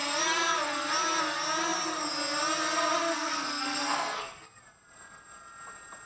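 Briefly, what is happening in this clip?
Flying 3D X6 quadcopter's motors and propellers whining in flight, several tones rising and falling together as the throttle changes.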